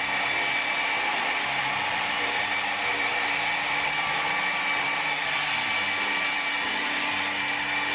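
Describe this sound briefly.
A Kris 600-watt travel hair dryer running steadily, a rush of blown air with a constant high motor whine.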